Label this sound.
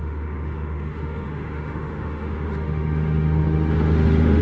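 engine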